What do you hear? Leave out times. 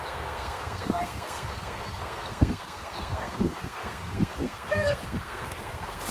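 Open-air ambience with a steady hiss and scattered low thumps.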